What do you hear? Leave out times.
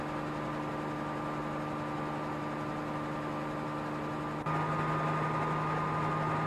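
Steady engine and rotor drone from a helicopter cabin.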